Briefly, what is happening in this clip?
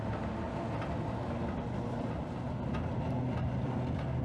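Vintage electric trams running on wet street rails: steady motor hum with wheel clicks over the rail joints.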